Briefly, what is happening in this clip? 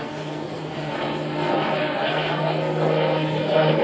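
Aerobatic stunt plane's piston engine and propeller droning in flight.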